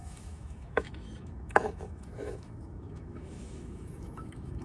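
Metal tongs clicking against a cast-iron skillet as sliced steak is moved about. There are three sharp clicks in the first two seconds over a low steady background noise.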